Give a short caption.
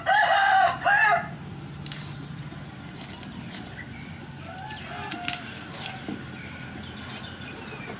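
A rooster crowing.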